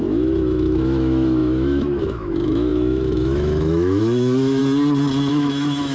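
Yamaha DT 180's two-stroke single-cylinder engine pulling the bike along at part throttle; the revs drop briefly about two seconds in, then climb and hold higher.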